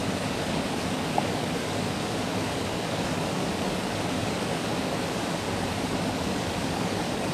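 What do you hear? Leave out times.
Steady rushing of a small forest waterfall.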